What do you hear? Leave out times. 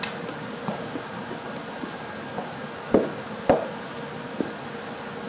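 Kittens bumping and pawing against a small glass box, making a series of short knocks.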